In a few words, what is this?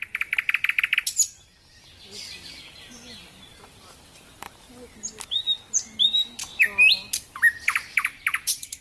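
songbird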